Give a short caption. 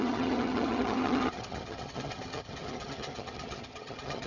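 Belt-driven circular saw bench running with a steady whine of several pitches as a log is fed into the blade.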